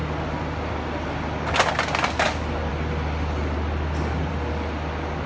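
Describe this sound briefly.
Truck-mounted concrete mixer pump running with a steady low engine hum while it pumps concrete through the pipeline.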